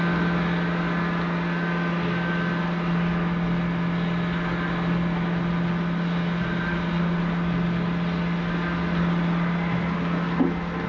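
Syil X7 CNC vertical mill spindle turning a two-flute chamfer mill at about 10,000 rpm through a light deburring pass: a steady hum with overtones, under the hiss and splash of flood coolant spraying over the vise and part.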